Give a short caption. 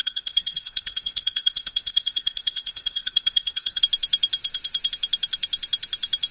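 Zenith El Primero 3600 automatic chronograph movement ticking.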